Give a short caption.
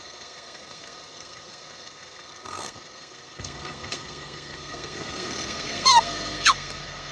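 Car engine running at idle, close to the ground, with a few short clicks.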